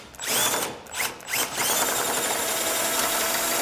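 Power drill with a 1/2-inch bit enlarging a bolt hole through a steel base plate and frame rail: about four short bursts of the trigger, each spinning up, then running steadily from about two seconds in.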